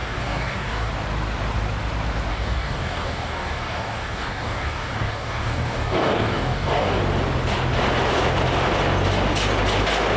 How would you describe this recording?
Recording of the river as cars pass occasionally over the nearby metal bridge.